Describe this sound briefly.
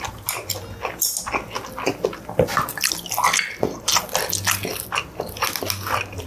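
Close-miked eating of rice and seasoned spring-greens side dishes: steady chewing and biting with many quick clicks and smacks.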